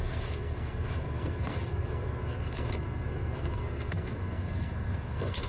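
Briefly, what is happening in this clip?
A truck engine idling steadily under scattered metallic clicks, clinks and knocks.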